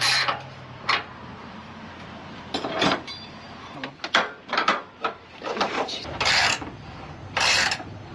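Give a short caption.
A spanner tightening a camper tie-down clamp's 17 mm bolt under the tray, heard as irregular short bursts of ratcheting and scraping metal.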